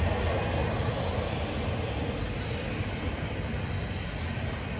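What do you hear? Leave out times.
Double-stack container freight train rolling past close by: a steady low rumble of wheels on rail.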